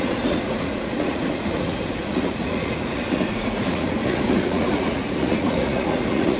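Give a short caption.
Freight train cars rolling steadily past, wheels clacking over the rail joints with a continuous rumble and rattle.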